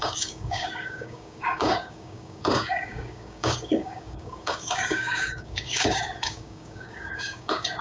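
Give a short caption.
A small knife cutting a block of butter into pieces on its paper wrapper: irregular sharp clicks and taps as the blade presses through and meets the counter.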